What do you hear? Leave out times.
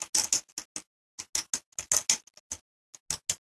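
N-gauge model train running past on its track, giving faint, irregular clicking from its wheels over the rails and joints.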